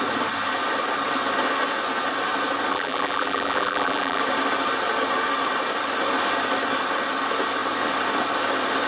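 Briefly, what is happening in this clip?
Cunill Tranquilo coffee grinder running steadily as it grinds home-roasted beans for an espresso dose.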